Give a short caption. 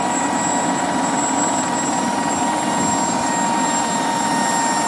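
Mosquito XET kit helicopter's turbine engine and main rotor running as it hovers and sets down on its skids: a steady turbine whine over rotor noise.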